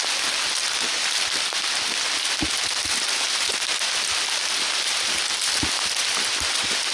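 Raindrops pattering steadily, many scattered drops ticking irregularly over a soft hiss.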